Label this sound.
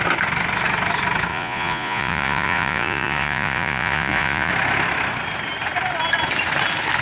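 backhoe loader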